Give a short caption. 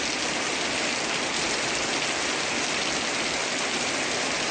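Steady rain falling, an unbroken hiss with scattered drop ticks.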